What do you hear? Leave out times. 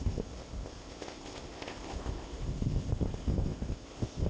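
Wind buffeting the camera microphone on a mountain bike riding fast down a dirt trail, with uneven low bumps and rumble from the bike over rough ground.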